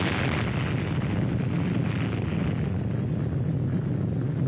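Rumble of an atomic bomb explosion on a film soundtrack: a dense, even wall of noise that holds steady.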